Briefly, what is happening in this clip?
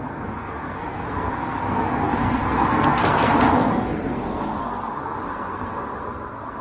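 A car driving past on a wet road.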